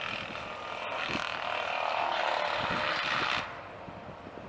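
Excavator-mounted brush mulcher on a John Deere 200D LC shredding brush and saplings: a dense grinding rush that grows louder, then drops off sharply about three and a half seconds in.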